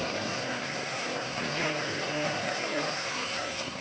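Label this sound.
brush cutter engine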